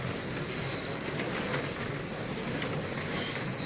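Several electric GT radio-controlled cars racing around a carpet track. Their brushless motors and gears make a steady whirring noise, with short high whines that rise again and again as cars accelerate.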